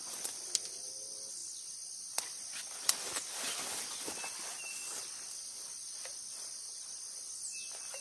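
Steady, high-pitched chorus of insects, with scattered faint clicks and rustles in the grass. Two brief high chirps sound, one near the middle and one near the end.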